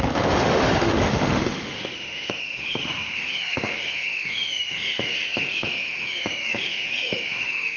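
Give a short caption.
Fireworks going off.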